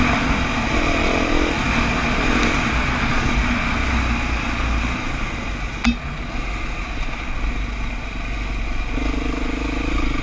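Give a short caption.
Dirt bike engine running under way, the pitch rising and falling as the throttle opens and eases off.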